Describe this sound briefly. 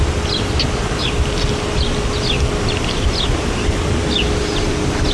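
Small birds chirping.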